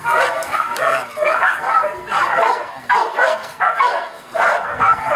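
A dog barking and yipping over and over, about three short barks a second without a break.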